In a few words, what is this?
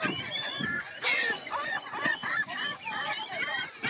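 gull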